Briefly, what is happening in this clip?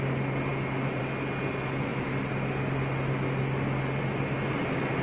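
New York City Subway (1) train standing at the platform with a steady hum.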